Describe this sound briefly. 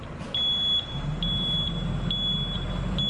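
Heavy diesel truck engine, the hydrovac truck's Caterpillar C15, running steadily.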